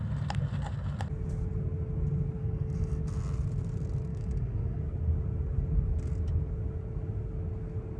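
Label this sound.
car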